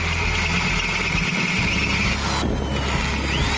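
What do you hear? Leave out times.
Countersink cutter chamfering a bolt hole in a metal valve flange, the cut giving a loud, steady high squeal. It comes in two spells.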